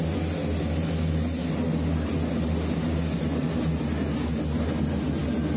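Berlin U-Bahn H-series train running into the station alongside the platform: a loud, steady rumble of wheels and running gear, with a faint falling whine near the end.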